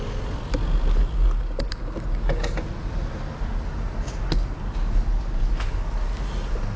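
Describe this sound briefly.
Wind rumbling on a handlebar-mounted microphone and tyres hissing on a wet road as a bicycle rides along.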